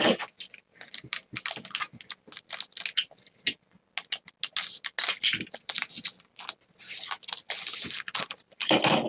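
A trading card pack wrapper is handled and worked open with a small plastic pack opener. It makes a quick run of light crinkles, clicks and scratches, with a louder rustle at the start and another about eight and a half seconds in.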